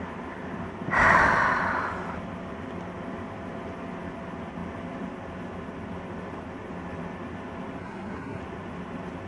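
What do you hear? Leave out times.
Handling noise from a hand-held camera and dolls being moved: a sharp click.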